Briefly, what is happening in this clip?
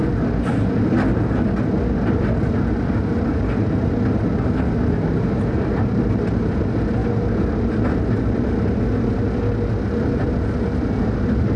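Cab noise of a Czech class 363 electric locomotive under way: a steady rumble of wheels on rail and running gear.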